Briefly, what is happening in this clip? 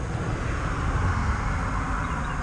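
Outdoor ambience with a vehicle passing.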